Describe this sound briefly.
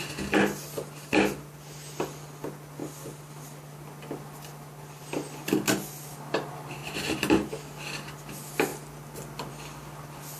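Mora Companion carbon-steel knife whittling a pine block.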